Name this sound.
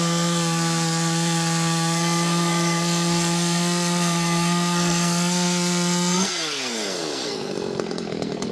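chainsaw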